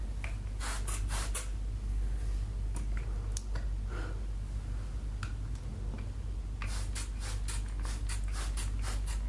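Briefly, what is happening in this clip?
Plastic trigger spray bottle spritzing water onto hair: quick runs of short hissing sprays, several pumps at a time.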